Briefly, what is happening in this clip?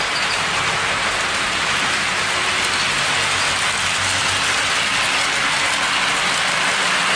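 HO-scale model train, a TOMIX ED76 electric locomotive hauling passenger coaches, running along the track.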